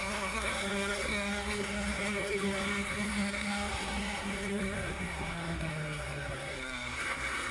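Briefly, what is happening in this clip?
Racing kart engine heard from onboard, revving up and down through a lap.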